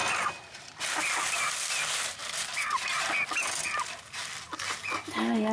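Young hens calling in many short, high chirping clucks, with rustling of the plastic sheet over their coop.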